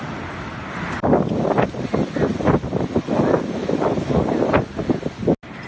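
Wind buffeting a phone microphone, starting as a steady rush and turning into irregular hard gusts after about a second, with sea surf beneath. It cuts off abruptly near the end and gives way to a quieter steady wind.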